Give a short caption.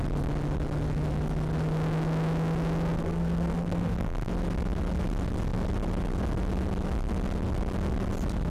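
Car engine under hard driving, heard loud from inside the cabin.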